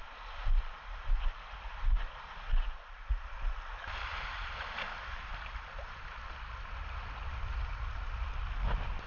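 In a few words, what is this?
footsteps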